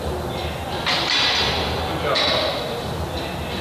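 Loaded barbell being racked onto the steel hooks of a squat stand: two sharp metal clanks a little after a second in, ringing briefly, then another sharp sound about a second later.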